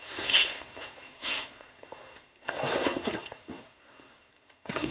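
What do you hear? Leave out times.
A cardboard trading-card box being handled and turned over in the hands, rustling and scraping in a few short bursts.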